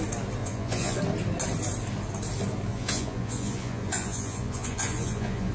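A metal spoon stirring fried chickpeas in a stainless-steel bowl, scraping and clinking against the bowl every second or so, with a few sharper knocks.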